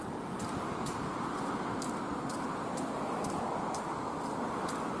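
Steady road traffic on the bridge roadway, cars and a bus driving past, with light footsteps on the pavement about twice a second.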